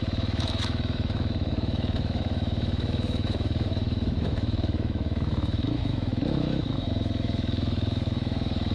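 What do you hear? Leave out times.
Enduro dirt bike engine running and revving up and down as it is ridden over a rough woodland trail.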